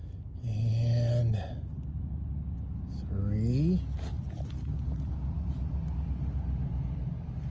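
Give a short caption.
Fingers scraping and brushing through loose soil and wood-chip mulch, uncovering buried tortoise eggs by hand.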